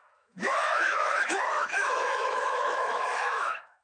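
Isolated deathcore harsh vocal: after a brief gap about half a second in, one long screamed note that settles into a steady hold for its last second and a half, then cuts off just before the end.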